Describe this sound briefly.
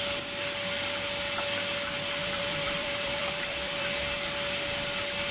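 Water circulating through an ultrasonic cleaning tank: a steady hiss of water pouring in from a pipe and spilling over the tank's overflow weir.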